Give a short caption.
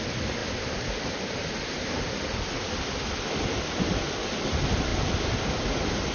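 Steady rushing of a waterfall, a constant full noise of falling water with an uneven low rumble underneath.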